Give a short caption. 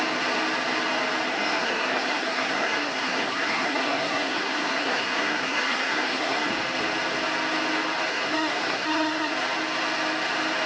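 Blanchard 18-36 vertical rotary surface grinder with a 25-horsepower drive, running under power: a steady motor hum with several held tones over a hiss.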